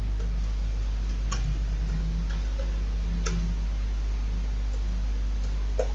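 A handful of faint, irregular computer keyboard clicks, two of them a little sharper than the rest, as a label is typed. Under them runs a low, steady electrical hum.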